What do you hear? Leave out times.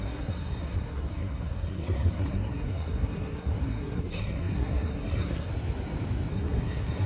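Freight train's autorack cars rolling past: a steady rumble of steel wheels on rail with rhythmic clicking.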